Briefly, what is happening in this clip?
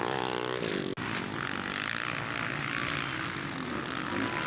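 Motocross bikes racing on a dirt track, their engines revving up and dropping back again and again as they accelerate out of corners and pass by.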